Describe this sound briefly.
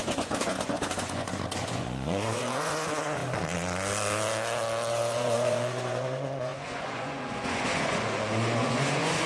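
Peugeot rally car's engine revving hard as it drives past, its pitch climbing with each acceleration and dropping back at gear changes and lifts, several times over.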